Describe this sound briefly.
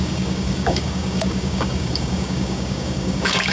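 Small drips and splashes of water lapping against the boat's hull, faint.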